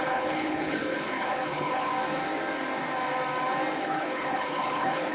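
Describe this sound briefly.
Single-disc rotary floor machine sanding an old solid-wood parquet floor, its motor humming steadily.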